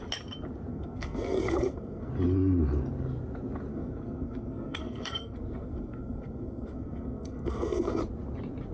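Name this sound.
spoon and bowl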